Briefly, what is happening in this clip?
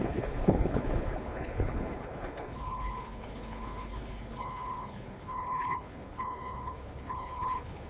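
International rollback tow truck moving up and backing into place.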